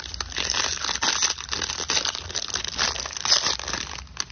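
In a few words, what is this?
foil wrapper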